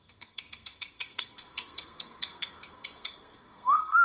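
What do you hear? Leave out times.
African grey parrot making clicking sounds.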